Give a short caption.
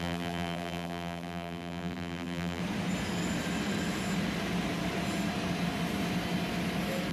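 Ruwac FA2000 explosion-proof silo central vacuum system running: a loud, steady rush of air with thin, steady high whistling tones.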